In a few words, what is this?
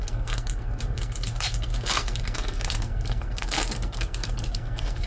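card pack wrapper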